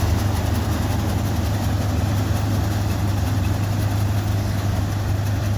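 Punni Grain Cruiser combine harvester running steadily: a loud, unbroken low engine hum with a broad mechanical rush over it.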